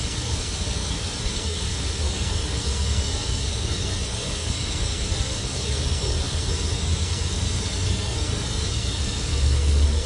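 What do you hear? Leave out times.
Steady hiss and low hum of machine-shop background noise.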